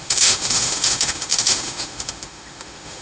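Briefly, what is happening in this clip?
Water from a small spinning lawn sprinkler pattering faintly on the grass, with scattered sharp clicks and taps.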